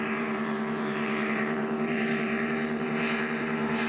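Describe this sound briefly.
Ultralight aircraft engine and propeller droning steadily in flight overhead.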